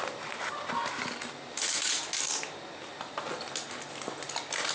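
A pencil case and stationery being handled: scattered light clicks and rattles, with two short scratchy rasps about two seconds in.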